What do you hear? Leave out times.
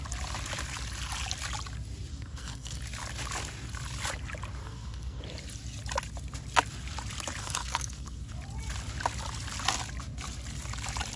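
Hands sloshing and splashing in a tub of muddy water as wet sand-cement chunks and a cylinder are dipped, squeezed and crumbled, gritty sand trickling and spattering back into the water in many small crackles.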